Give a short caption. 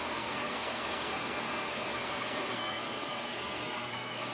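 Table saw switched on after a couple of clicks, its motor starting suddenly and running steadily with a high whine.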